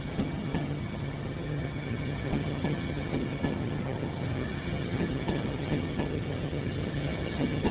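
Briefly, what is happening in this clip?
A train running through the station with wheels clicking over the rails.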